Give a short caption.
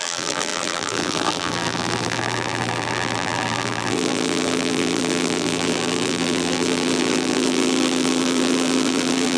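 Portable band sawmill starting up and sawing lengthwise through a log.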